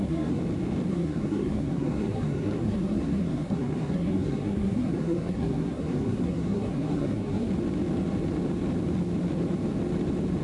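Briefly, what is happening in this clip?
Inside the cabin of a Boeing 767-300ER rolling on the ground: a loud, steady rumble of jet engines and wheels, heard from a window seat over the wing.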